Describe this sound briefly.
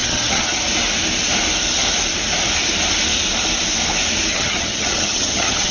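Small tank steam locomotive hissing steadily as steam escapes, a constant rushing hiss with no puffing beat.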